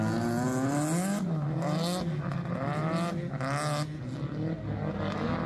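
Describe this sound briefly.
Engines of drift cars revving up and down over and over as they slide through wet corners.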